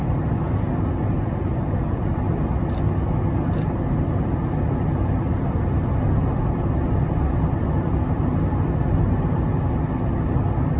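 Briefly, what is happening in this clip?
Steady low road and engine rumble heard inside the cabin of a car driving at highway speed.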